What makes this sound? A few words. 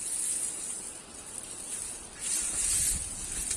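smoke puffs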